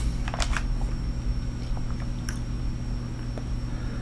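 Steady low electrical hum with a faint high whine above it, and a few soft scattered clicks.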